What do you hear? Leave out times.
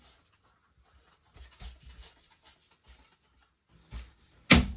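Handling sounds as spot treatment goes on the carpet: a trigger spray bottle spritzing in a few short hissy bursts, among rubbing noises.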